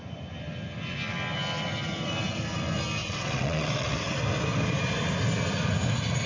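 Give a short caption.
Airbus A320-214's CFM56 jet engines at takeoff power during the takeoff roll.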